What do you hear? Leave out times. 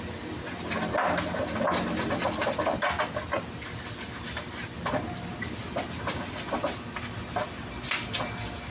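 Irregular clinks, knocks and light scrapes of forklift starter motor parts being handled in a metal tray.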